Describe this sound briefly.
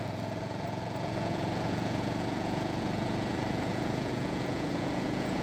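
Motorcycle engine running steadily as it rides along, heard from the rider's seat with road and wind noise.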